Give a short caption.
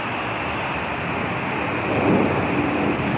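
A jet airliner flying overhead: its engine noise is a steady, even roar.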